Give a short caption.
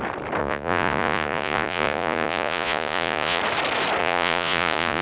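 Rushing wind noise on a helmet camera's microphone as a mountain bike descends a rough dirt trail, with frequent knocks and rattles from the tyres and bike over bumps.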